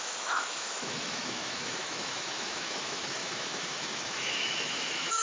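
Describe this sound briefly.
Steady rushing of a shallow rocky stream, its level shifting at a few points.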